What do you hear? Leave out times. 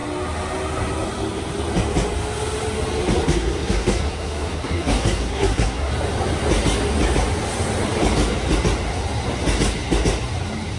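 JR 373-series electric multiple unit running past along the platform, its traction-motor whine rising in pitch as it picks up speed over a heavy rumble.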